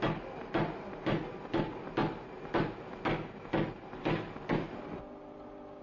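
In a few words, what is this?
knocking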